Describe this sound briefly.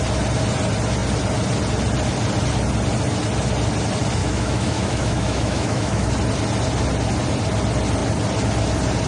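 A large boat's engine running steadily, a low drone with a constant hum, under the loud, even rush of churning wake water behind the stern.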